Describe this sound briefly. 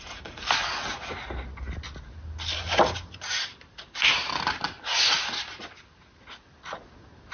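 Pages of a large paper lyric booklet being turned by hand, a short rustling swish with each turn, repeated over and over.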